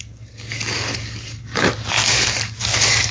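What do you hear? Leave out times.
Dry, papery onion skins rustling and crinkling in irregular bursts as onions are rummaged through in a heap of loose skins.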